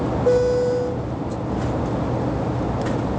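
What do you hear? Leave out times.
Steady cabin noise of a Boeing 767-300 in cruise, a deep even rumble of the jet engines and airflow heard inside the cabin.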